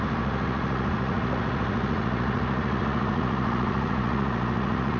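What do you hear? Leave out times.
An engine idling steadily.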